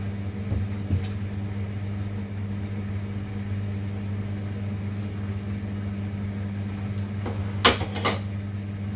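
Samsung front-loading washing machine tumbling a small delicates load in water: a steady motor hum with a few light knocks, and two sharper knocks close together about seven and a half seconds in.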